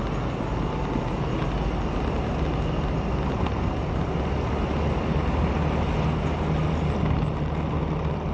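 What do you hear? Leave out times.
Riding through city traffic: a steady motorbike engine hum with tyre and wind noise on a wet road.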